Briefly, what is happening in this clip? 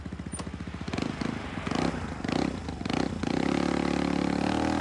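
Yamaha Cygnus X 125 scooter's single-cylinder four-stroke engine, breathing through an aftermarket bullet muffler with its baffle in, idling with an even pulsing beat.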